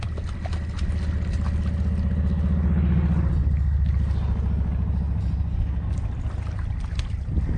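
Spinning reel cranked steadily as a hooked bullhead is reeled in, its gears giving a fast, even whirring rattle over a low wind rumble on the microphone. A short splash near the end as the fish is lifted from the water.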